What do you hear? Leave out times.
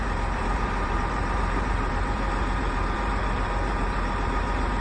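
Heavy rotator tow truck's diesel engine running steadily to power its boom winches as they lift an overturned cement mixer truck, with a thin steady whine over the low rumble.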